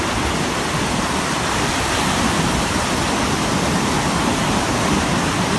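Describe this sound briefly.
Ocean surf breaking on a sandy beach: a steady rushing wash of waves that holds at the same level throughout.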